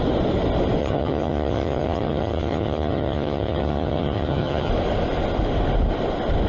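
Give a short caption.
Ocean surf breaking and washing across a rock shelf: a steady, even rush of water.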